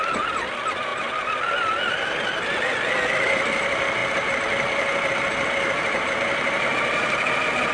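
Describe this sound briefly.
Traxxas Summit RC truck's electric motor and drivetrain whining from its onboard camera, the pitch rising and falling as it speeds up and slows.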